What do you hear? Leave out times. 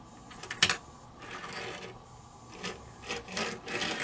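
Small plastic building-block toy vehicles clicking and clacking as they are handled and set down one after another on a wooden table.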